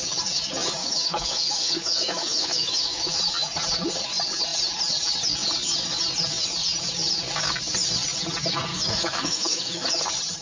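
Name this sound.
wildlife chorus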